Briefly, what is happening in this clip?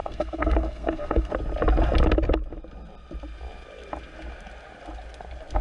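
Underwater handling noise picked up by a camera mounted on a speargun: irregular knocks, clicks and rushes of water as the gun and its shooting line are handled and the diver swims.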